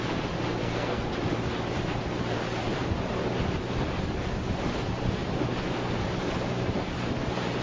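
Tour boat under way: a steady low engine drone mixed with wind buffeting the microphone and water rushing past the hull.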